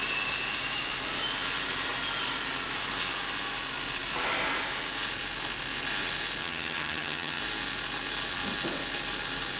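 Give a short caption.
A power tool running steadily for most of the stretch.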